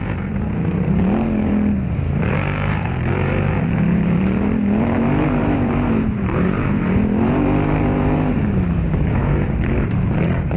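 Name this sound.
quad engine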